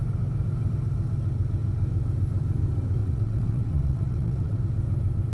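1988 Porsche 911 Carrera 3.2's air-cooled flat-six idling steadily, heard from inside the cabin as a constant low rumble.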